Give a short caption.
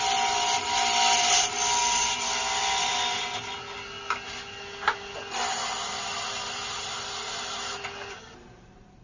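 A wood lathe runs with a steady hum while a turning gouge cuts the face of a segmented Kruing and Sungkai wood blank in several passes, with short pauses between cuts.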